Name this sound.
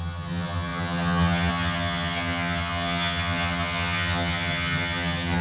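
truck engine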